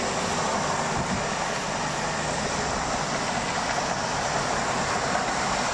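Steady road and wind noise of a car travelling at freeway speed, heard from inside the car, with a low engine hum under it.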